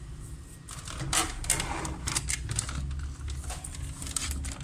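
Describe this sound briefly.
Irregular clicks and light knocks of cables and plastic being handled behind a computer monitor, over a low rumble from the phone being handled.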